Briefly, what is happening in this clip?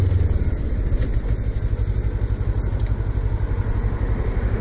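Suzuki GSX250R's 248 cc parallel-twin engine running as the motorcycle is ridden.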